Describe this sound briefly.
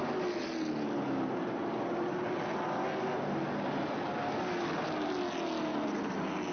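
A pack of short-track race trucks running hard around an oval, their engines loud and continuous, with engine notes falling in pitch again and again as trucks go by.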